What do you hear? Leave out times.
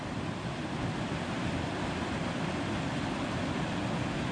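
Rushing whitewater of a small rocky cascade.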